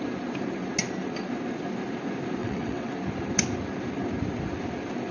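Two light clicks of a serving spoon against a dish, one about half a second in and a sharper one near three and a half seconds in, over a steady background hum like a fan.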